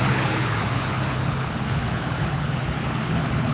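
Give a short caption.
Road traffic noise.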